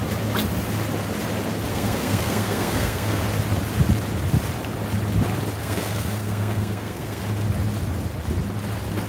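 Boat engines running as motorboats pass through the inlet, a steady low hum, under wind buffeting the microphone and the wash of waves on the jetty.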